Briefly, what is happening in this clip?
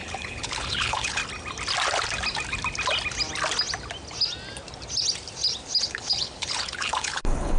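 Layered nature ambience. It opens on a steady high insect buzz over a background hiss.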